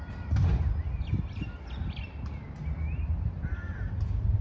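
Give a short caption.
Birds calling, short chirps and calls scattered through, over a low steady rumble.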